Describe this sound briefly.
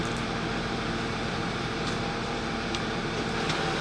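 Lorry engine running steadily to drive a truck-mounted crane's hydraulics as the crane grab lowers a pack of building materials.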